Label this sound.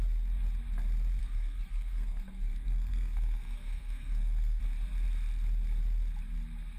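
sailboat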